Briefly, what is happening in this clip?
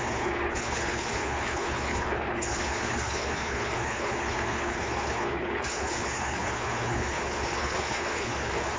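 Compressed-air paint spray gun hissing steadily while spraying primer, over a steady low fan hum.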